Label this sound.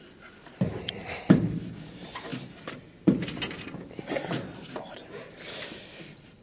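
footsteps on roof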